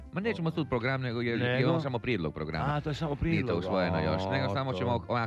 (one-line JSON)
{"title": "Pag, Croatia, Karneval Announcing - Radio Pag Archive", "date": "1998-02-21 10:30:00", "latitude": "44.45", "longitude": "15.05", "altitude": "3", "timezone": "Europe/Zagreb"}